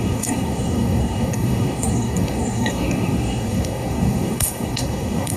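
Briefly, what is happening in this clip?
A knife splitting thin sticks of wood into kindling.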